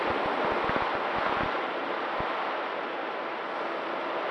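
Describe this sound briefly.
Wind rushing over the onboard camera's microphone on a Volantex Ranger 1600 RC plane in flight, with the steady hum of its electric motor and propeller underneath.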